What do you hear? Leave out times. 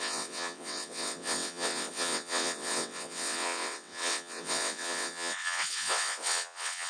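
A hand-held turning tool cutting into wood spinning on a large wood lathe: a harsh, scraping hiss broken by many brief breaks.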